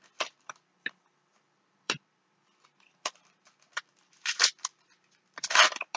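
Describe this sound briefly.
Foil trading-card wrappers being torn open and crumpled in irregular bursts of crinkling, with short sharp clicks between them as the cards are handled.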